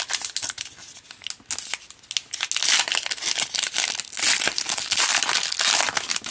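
Wrapper of a 2017 Panini Classics football card hobby pack being torn open and crinkled as the cards are pulled out: a run of crackling rips, loudest from about three seconds in until near the end.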